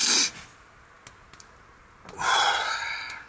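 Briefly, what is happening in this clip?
A man's breathing.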